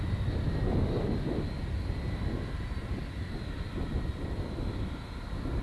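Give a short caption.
Boeing 757-256's twin Rolls-Royce RB211 turbofans at taxi power: a steady low rumble with a faint high whine, slowly easing.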